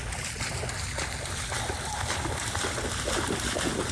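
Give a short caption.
A husky splashing as it runs through shallow flood water, with water sloshing and spraying and wind rumbling on the microphone.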